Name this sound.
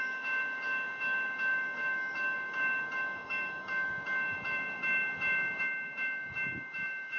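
crossing bell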